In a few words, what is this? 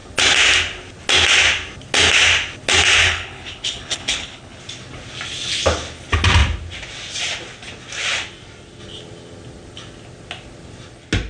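nail gun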